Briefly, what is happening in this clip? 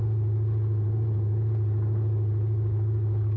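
A car cruising at about 45–50 mph, heard from beneath the body: a steady low drone from the drivetrain and exhaust with tyre and road noise, holding an even pitch.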